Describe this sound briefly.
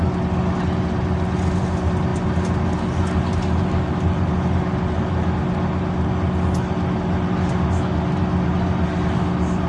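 Scania Citywide LE 12-metre low-entry city bus on the move, heard from inside the passenger cabin: a steady engine and drivetrain drone with constant low hum tones under road and tyre noise.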